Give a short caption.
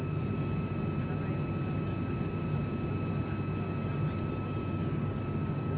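Cabin sound of a turboprop airliner in flight: a loud, steady low drone from the engines and propellers, with a steady high whine above it.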